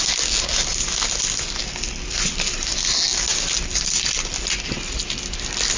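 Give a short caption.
Foil trading-card pack wrappers crinkling and tearing as packs are opened, with light rustles and clicks of cards being handled.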